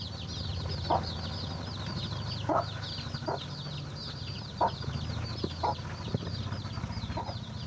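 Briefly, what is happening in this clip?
A mother hen clucking in short, irregularly spaced clucks while her chicks peep continuously in thin, high, falling cheeps.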